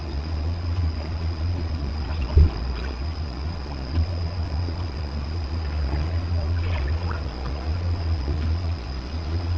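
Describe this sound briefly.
Still harbour ambience at night.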